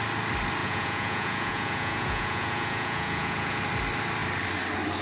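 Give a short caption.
LEGO inline-six vacuum engine running fast on vacuum suction at about 1600 to 1800 RPM, a loud steady whir with a constant whine.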